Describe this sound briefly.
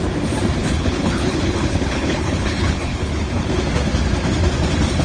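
Freight train cars rolling past steadily: a continuous rumble of steel wheels on rail, with rapid clacks as the wheels cross the rail joints.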